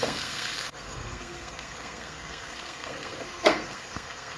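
Chicken-and-tomato gravy sizzling and simmering steadily in a wok, with a single sharp knock about three and a half seconds in.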